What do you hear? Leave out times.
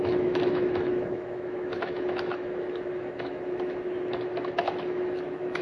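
Irregular clicking of computer keyboard keys as a file path is typed, over a steady low hum.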